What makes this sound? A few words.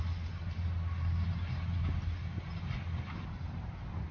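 tractor engine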